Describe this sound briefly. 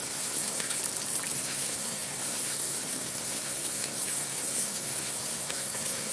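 Steady trickling, hissing noise like running water.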